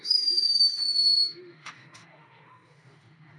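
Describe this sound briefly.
A whistle blown in long, steady, high-pitched blasts with a slight wobble in pitch, each starting with a quick dip.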